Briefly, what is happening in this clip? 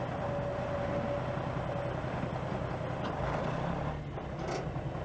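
The Cummins N14 inline-six diesel of a 1998 Volvo VN semi tractor running.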